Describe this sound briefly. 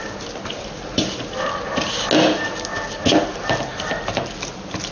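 Hands squeezing and rubbing crumbly butter-and-flour pastry dough in a plastic bowl: a quiet squishing and rustling, broken by about five sharp knocks against the bowl.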